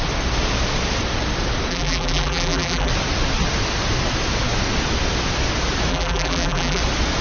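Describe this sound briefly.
Steady static hiss with a low hum underneath, and no speech to be heard.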